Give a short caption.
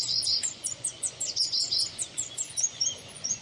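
Wild songbirds singing.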